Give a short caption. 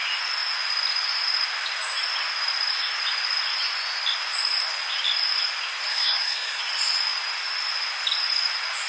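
Tropical night chorus of crickets and other insects: a steady high trill over a dense, even buzzing, dotted with many brief chirps and short rising calls.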